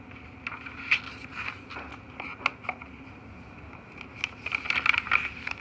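Paper pages of a handmade junk journal being handled and turned: scattered light rustles and taps, with a flurry of rustling about five seconds in as a page is turned over.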